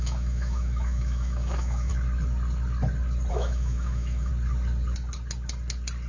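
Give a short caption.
Small metal lock parts clicking against a pin tray and tools as a disassembled lock is sorted.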